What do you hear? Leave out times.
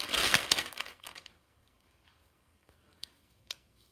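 Clear plastic packaging bag crinkling and rustling as it is handled and opened around a coiled HDMI cable, with a few sharp snaps.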